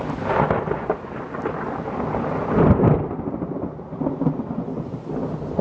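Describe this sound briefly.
Close thunder rolling over steady rain, with two long rumbles.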